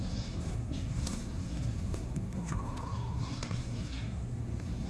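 Sheet of paper rustling and crinkling as it is folded and creased by hand, with scattered sharp little crackles, over a steady low background rumble.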